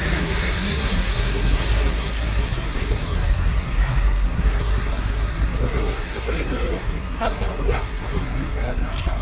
河南中路, Zhabei District - the Street
in the Street, Walking toward the direction of the river bank, traffic sound, Binaural recording, Zoom H6+ Soundman OKM II